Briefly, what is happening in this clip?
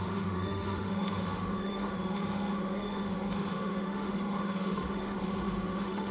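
Ankarsrum Original Assistent stand mixer running steadily with an even hum, turning its steel bowl as the roller and scraper knead pizza dough.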